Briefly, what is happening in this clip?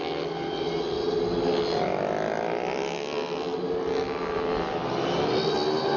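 Several 115 cc automatic scooter engines revving hard and passing, their overlapping pitches rising and falling as they race.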